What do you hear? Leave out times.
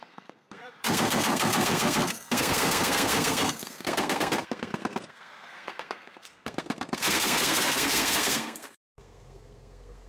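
Browning M2 .50 caliber heavy machine gun firing several bursts of rapid shots.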